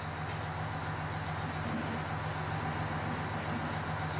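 Fire engine's engine idling steadily, a loud, even low hum.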